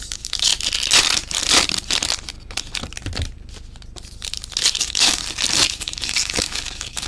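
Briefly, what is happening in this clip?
Trading-card pack wrappers being torn open and crinkled, one pack after another.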